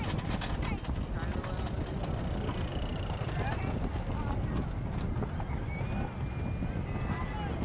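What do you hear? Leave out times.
Wooden roller coaster train on the chain lift: rapid, continuous clicking over a steady low rumble.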